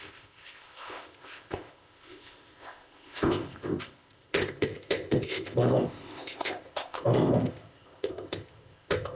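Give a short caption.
Hands handling a stiff 14-gauge wire in an electrical control panel: scattered clicks, taps and rubbing of wire against plastic wire duct and terminals, with a few louder rustling bursts.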